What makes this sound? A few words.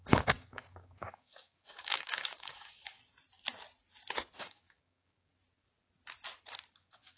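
plastic bag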